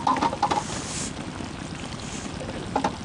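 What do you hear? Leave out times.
Metal spoon clinking and scraping against a metal wok as canned sardines in tomato sauce are poured out and stirred into sliced onions. Scattered clinks.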